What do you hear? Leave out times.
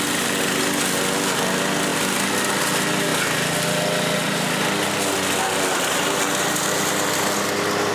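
PowerSmart 209cc single-cylinder four-stroke push mower running under heavy load while mulching thick clumps of plants.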